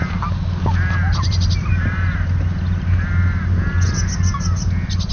Wilcot, Wiltshire, UK - Birds and the Bees
Recorded on the banks of the Kennet and Avon canal near Wilcot, as part of me walking from my house on the Kennet in Reading to Bristol over the course of a few months in 2011. There were loads of common frogs spawning at the edge of the canal, accompanied by a dozen different birds including, Woodpigeon, Chiff-chaff, Great tit, Blue Tit, Greenfinch, Collard Dove, Wren, Redshank?, Moorhen, Willow warbler and Robin. Recorded on an Edirol with custom capsule array.
Pewsey, Wiltshire, UK, 25 March